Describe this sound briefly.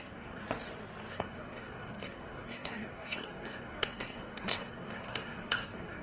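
Metal spoon scraping and tapping against a glass bowl as flour is spooned out of it: a string of light, irregular clinks.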